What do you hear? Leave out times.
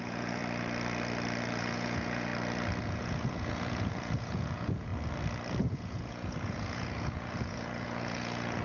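A diesel semi-truck engine idling: a steady low drone with a constant hum that does not change pitch.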